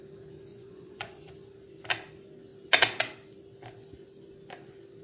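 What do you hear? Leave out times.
Scattered clinks and taps from a plate and utensils being handled while fish is coated in flour.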